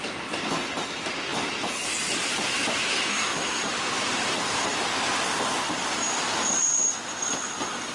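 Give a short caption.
Loaded Talbot-type hopper wagons of a coal freight train rolling past, their wheels clattering steadily over the rail joints.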